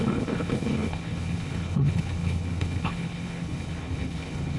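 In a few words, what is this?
laughter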